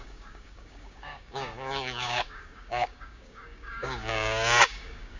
Brussels, Parc Pierre Paulus, Ducks Goose and Jar.
Brussels, Parc Pierre Paulus, Canards, oies et Jar.
Saint-Gilles, Belgium, 17 May 2011, 09:56